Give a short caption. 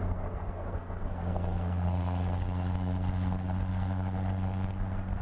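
Corvette V8 with its stock NPP exhaust, revs climbing under acceleration.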